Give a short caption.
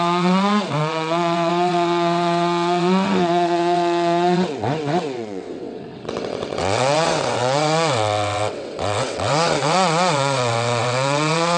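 Stihl MS500i fuel-injected two-stroke chainsaw cutting through ash logs.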